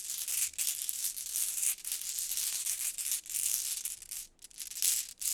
Sound effects > Objects / House appliances
Handling marbles
Me playing with a small bag of crystal marbles, swishing them around. Recorded with the integrated microphones on a Zoom H5, stereo settings.